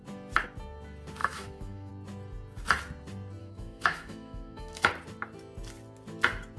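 Chef's knife chopping carrot and then green chili on a bamboo cutting board: a sharp knock each time the blade meets the board, the strongest about one a second.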